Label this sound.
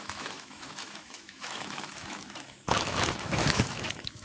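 plastic packaging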